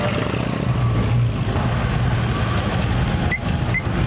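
Low, steady engine rumble of a classic Dodge Charger driving slowly past. Near the end come two short high chirps, about half a second apart.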